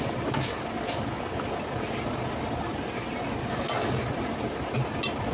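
Metal ladle stirring a thick curry in a large metal pot, with a few sharp clinks of the ladle against the pot: one about half a second in and several around three and a half to five seconds in. A steady hiss runs underneath.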